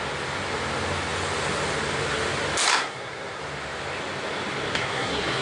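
A rubber-band gun slingshot fires a test shot: one sharp snap of the released bands about two and a half seconds in, the first shot when sighting in its scope. A steady hum from an electric fan runs underneath.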